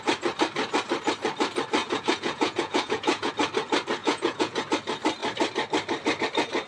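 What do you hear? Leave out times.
Fodder chaff cutter with a large flywheel chopping green fodder being fed into it, making a fast, even rhythm of rasping cuts.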